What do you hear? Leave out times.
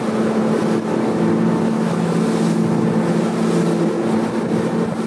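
Motorboat engine running at speed, a steady multi-tone drone over wind and water hiss.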